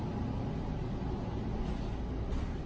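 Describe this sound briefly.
Inside a moving Orion VII city bus: the low engine rumble runs with road and tyre noise.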